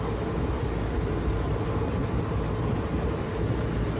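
Steady low rumbling background noise with a couple of faint ticks.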